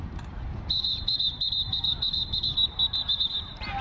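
A high-pitched tone beeping in quick, even pulses from about a second in until near the end, over a low rumble of wind on the microphone.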